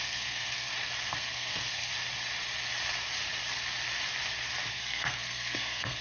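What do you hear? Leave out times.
Beef liver, onion and garlic frying in hot oil in a skillet, a steady sizzle. Scattered clicks and scrapes of a slotted spatula and wooden spoon against the pan as sliced tomatoes are added and stirred in.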